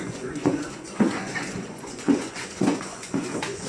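Footsteps on a hardwood hallway floor, short knocks about twice a second.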